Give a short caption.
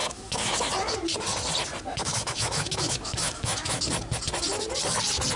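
Broad chisel tip of an alcohol marker rubbing quickly back and forth on paper, a dry scratching as small colour swatches are filled in.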